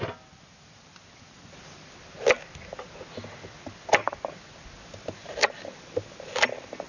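A metal lid clanks onto a cooking pot at the start. Then a chef's knife chops a carrot on a wooden cutting board: four sharp knocks of the blade on the board, about a second or so apart, with lighter taps between.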